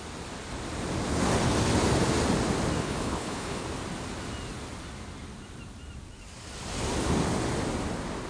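Choppy sea water washing around a kayak, with wind, swelling in two surges, about one and a half seconds in and again about seven seconds in.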